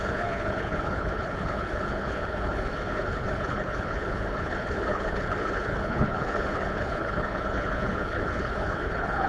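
Airport baggage tow tractor running steadily as it drives, a steady engine hum with a high steady whine over it. One light knock about six seconds in.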